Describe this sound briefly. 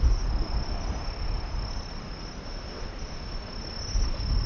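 Steady high-pitched insect chorus, a continuous shrill trill that never breaks, over an uneven low rumble that rises and falls.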